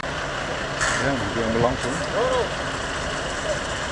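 Fire engine idling steadily, a low even hum, with a few short voices over it.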